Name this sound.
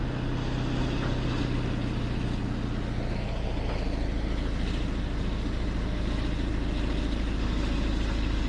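bulldozer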